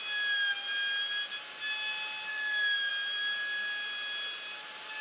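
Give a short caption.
Dongcheng (DCA) AMR02-12 electric plunge router cutting recesses into a wooden tabletop: a high, steady motor whine that sags slightly in pitch each time the bit bites into the wood.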